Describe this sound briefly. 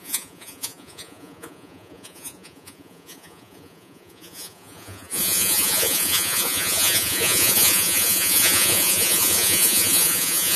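A vegetable peeler scraping a potato in short, irregular strokes.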